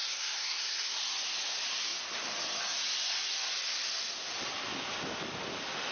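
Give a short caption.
Shotcrete sprayed from a hose nozzle onto steel rebar: a loud, steady rush of air and concrete.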